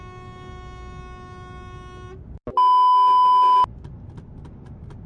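A vehicle horn held steadily for about three seconds as another truck cuts in. A moment later comes a loud, steady censor bleep lasting about a second, masking a word.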